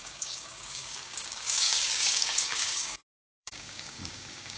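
Sweet potato vadas deep-frying in hot oil: a light crackling sizzle that surges loud for about a second and a half, cuts off abruptly, then returns softer with one dull knock.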